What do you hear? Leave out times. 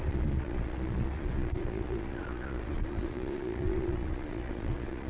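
Ground onion-ginger-garlic-chilli-tomato paste and chopped tomato frying in mustard oil in a karai, a low, even sizzle and crackle.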